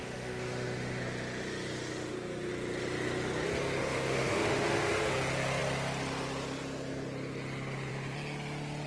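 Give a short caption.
Honda walk-behind gasoline lawn mower running steadily while cutting grass, its engine pitch shifting slightly a few times.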